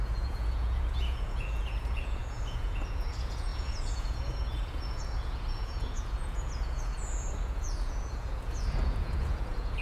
Schloßpark Buch, Berlin - Schlossparkgraben, water outflow, ambience
Berlin, Schlosspark Buch. The water of river Panke feeds two ponds in the park, which is a natural reserve (Naturschutzgebiet) together with the nearby Buch forest.
(Sony PCM D50, DPA4060)
Berlin, Germany, 27 March 2019, 09:00